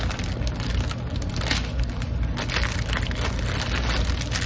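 Plastic film on a rolled diamond-painting canvas crinkling as it is handled, in quick irregular crackles over a low steady hum.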